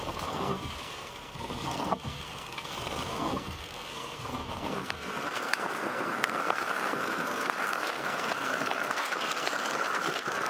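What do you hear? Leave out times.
Heavy hurricane rain and wind hitting a car's windshield and body, heard from inside the cabin.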